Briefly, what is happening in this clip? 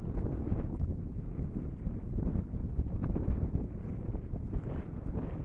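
Wind buffeting the camera microphone in gusts, with footsteps crunching on a stony dirt track.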